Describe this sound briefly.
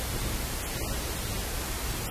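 Steady static-like hiss spread evenly from low to very high pitch, with no other distinct sounds.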